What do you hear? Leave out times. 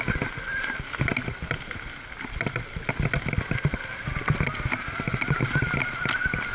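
Electric mountain bike rolling down a gravel track.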